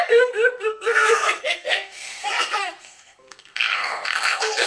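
A woman and a toddler laughing together: high-pitched giggles in quick repeated runs, with a short pause a little past halfway.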